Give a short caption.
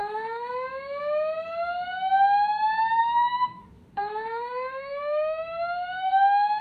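Edwards fire alarm system sounding the slow-whoop evacuation tone.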